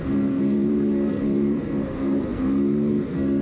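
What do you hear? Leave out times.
A four-stroke dirt bike engine pulls across sand.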